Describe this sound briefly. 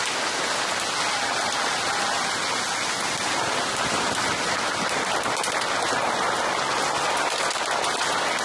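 Car tyres rolling over a loose gravel road: a steady crunching hiss with many small stone clicks and pings.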